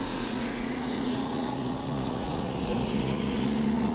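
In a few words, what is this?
race car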